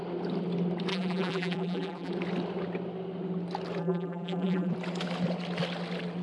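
A boat motor drones steadily at a low pitch, with scattered splashes and clicks as a hooked redfish is fought in close to the boat.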